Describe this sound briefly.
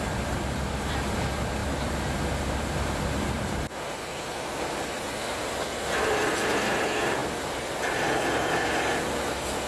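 Ferry's engine and deck machinery running with a steady mechanical din.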